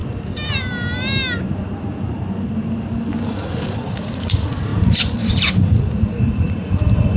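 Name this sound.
cat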